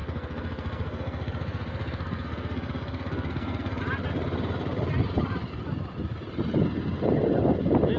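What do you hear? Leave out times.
Motorcycle engine running steadily under way, with road and wind noise.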